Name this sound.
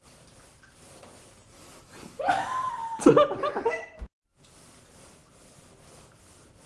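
laughter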